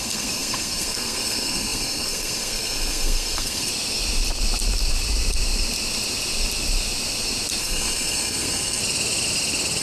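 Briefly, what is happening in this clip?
Crickets trilling steadily in a night-time chorus.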